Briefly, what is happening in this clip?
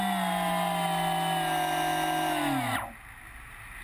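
A model airplane's motor and propeller, heard from on board, whining steadily at high throttle.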